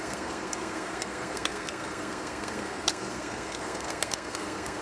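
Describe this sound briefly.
Hot grilled salmon crackling on aluminium foil.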